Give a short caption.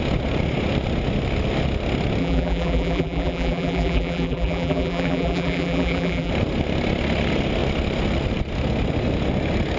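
Racing kart engine running hard through a lap, picked up by the onboard camera on the kart, loud and steady with a couple of brief dips.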